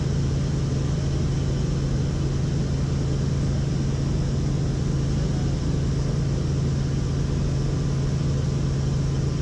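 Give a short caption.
Helicopter in flight heard from on board: a loud, unchanging drone of engine and rotor with a strong low hum.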